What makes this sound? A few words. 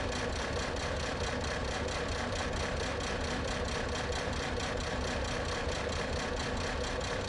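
car engine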